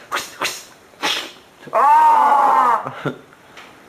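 A few short, sharp breathy sounds, then about two seconds in a loud drawn-out wailing cry from a person's voice, lasting about a second and rising then falling in pitch.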